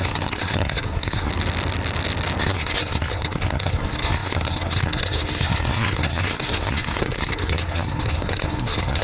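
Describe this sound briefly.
Motorcycle riding along a rough gravel track: the engine runs steadily under a constant hiss of wind and road noise, with many small rattles and knocks from the rough surface.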